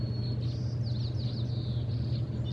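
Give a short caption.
Songbirds chirping and trilling, many short calls one after another, over a steady low hum.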